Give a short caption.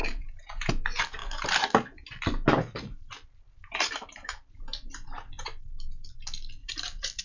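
2021 Bowman Draft Jumbo baseball card packs being opened and the cards handled.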